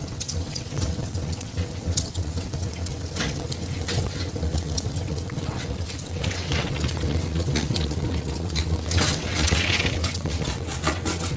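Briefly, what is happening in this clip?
Wood fire burning in a fireplace, crackling faintly with scattered small pops.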